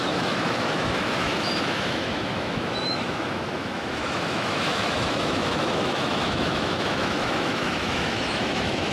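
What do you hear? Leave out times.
Small surf breaking on a sandy shore: waves crash and the foam washes up the beach.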